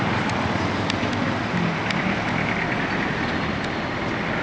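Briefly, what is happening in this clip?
Road traffic of cars and motorcycles, engine and tyre noise swelling and fading as vehicles pass.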